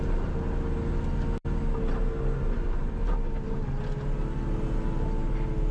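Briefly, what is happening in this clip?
Skid steer's diesel engine running under load while it pushes snow, with a steady whine that steps up and down in pitch as the machine works. A few sharp knocks from the snow pusher come through along the way.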